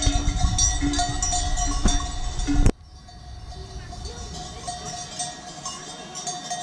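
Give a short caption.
Bells on a grazing flock of sheep clanking and ringing irregularly.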